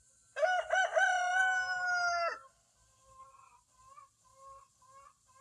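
Red rooster crowing once, about two seconds long, starting about half a second in: a few short broken notes, then one long held note that sinks slightly at the end. Soft, short clucking notes follow.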